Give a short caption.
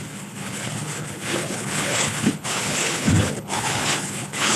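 Thin plastic shopping bags rustling and crinkling as hands rummage in them and pull out snack packets.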